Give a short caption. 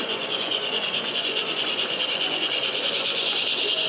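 O-scale model steam locomotive and coaches running along the layout track: a steady whirring and rattling of the model's motor, gears and wheels on the rails, growing louder as the train passes close.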